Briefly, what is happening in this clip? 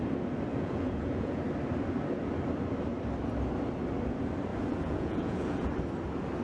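Montreal metro MR-73 rubber-tyred train running through a tunnel, heard from inside the car: a steady, loud rumble.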